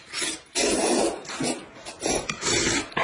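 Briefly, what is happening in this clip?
People slurping noodles from bowls of spicy broth: a string of short, noisy slurps.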